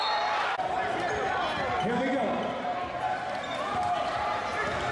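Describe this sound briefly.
Basketball dribbled on a hardwood gym court, with players' and spectators' voices and shouts echoing around the gym.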